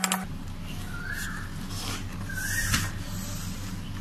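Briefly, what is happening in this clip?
Light clicks and knocks of metal parts being handled as a scooter's brake drum assembly is seated into an alloy front wheel hub.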